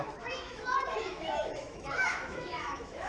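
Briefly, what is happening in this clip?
Children's voices calling out and chattering over one another, with other people talking, the voices overlapping throughout.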